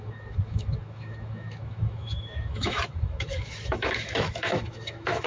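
Plastic fuse box cover of a 2010 Mazda 6's engine-bay fuse box being fitted back on by hand. A run of sharp plastic clicks and knocks starts about two and a half seconds in and gets busier toward the end as the cover is snapped into place.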